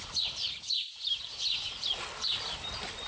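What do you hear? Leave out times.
Small birds chirping in rapid, high, quick notes over steady running water.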